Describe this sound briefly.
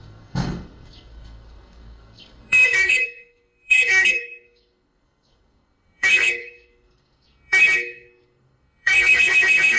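Bosch two-tone electric car horns sounding in about twenty loud blasts.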